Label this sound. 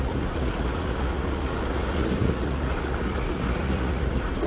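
motorcycle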